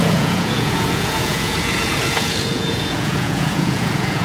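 Street traffic noise: motor vehicles running past with a steady road rumble and a low engine hum.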